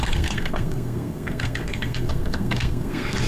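Typing on a computer keyboard: a run of light, irregular key clicks, with a short pause about a second in before more keystrokes.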